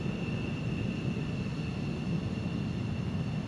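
Saab JAS 39 Gripen's jet engine running at idle on the ground: a steady rumble with a high whine held on one pitch.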